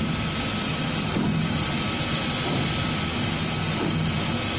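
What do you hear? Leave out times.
MINGDA FDM 3D printer at work: its stepper motors hum and whine at shifting pitches as the print head traces the layer, over a steady fan hiss.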